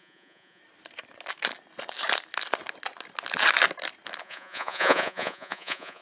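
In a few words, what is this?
foil wrapper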